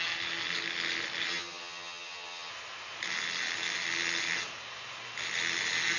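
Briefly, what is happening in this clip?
A Dremel rotary tool on a flexible shaft runs steadily with a metal-cutting bit, grinding and smoothing a port of a Stihl 034 AV chainsaw cylinder.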